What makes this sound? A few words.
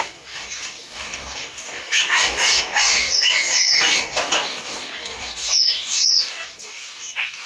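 food mixing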